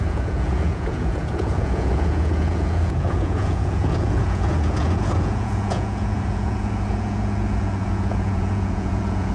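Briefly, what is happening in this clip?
Heavy diesel engines of dump trucks and a bulldozer running, their low drone rising and falling.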